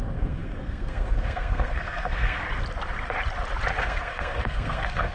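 Wind buffeting the microphone with a steady low rumble, and water lapping against the hull of a Hobie Compass fishing kayak on choppy water, with scattered short ticks through the middle.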